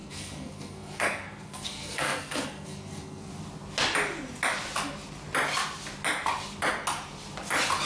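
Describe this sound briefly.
Table tennis ball clicking back and forth in rallies, bouncing on the table and being struck by paddles, the runs of clicks broken by short pauses between points. A steady low hum runs underneath.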